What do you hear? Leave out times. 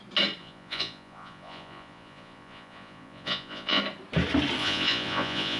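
Kitchen tap running into a stainless steel sink while dishes and cutlery are washed, with scattered clinks of crockery and metal.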